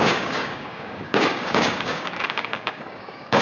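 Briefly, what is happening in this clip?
Aerial fireworks shells bursting: about six sharp booms in close pairs.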